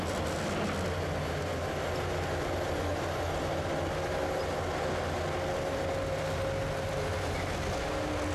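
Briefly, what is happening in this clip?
Heavy dump truck's diesel engine running steadily, with a whine that wavers in pitch.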